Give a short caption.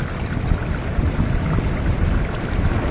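Sea surf breaking and washing over flat shoreline rock shelves: a continuous rush of wave noise with the occasional louder splash.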